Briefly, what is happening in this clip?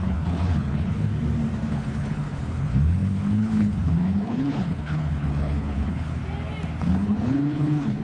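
Car engines running and revving in repeated rising and falling sweeps.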